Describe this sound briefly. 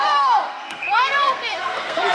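Spectators and players in a reverberant gym shouting and calling out over a youth basketball game, with a basketball bouncing on the hardwood floor.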